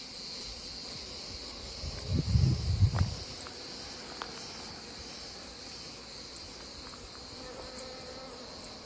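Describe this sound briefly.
Insects chirring in a steady, high-pitched, unbroken drone.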